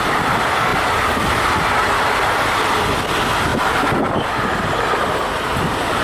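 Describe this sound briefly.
Intermodal freight train of pocket wagons loaded with semi-trailers and containers rolling past: a steady rumble and rattle of wheels on rail.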